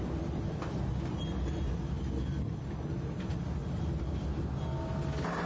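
A tram running along its route, heard from inside the car: a steady low rumble of wheels on rail, with a few light clicks.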